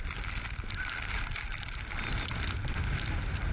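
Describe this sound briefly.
Wind rumble and rubbing on a chest-mounted GoPro as the wearer moves about the pitch, with many small irregular clicks and taps.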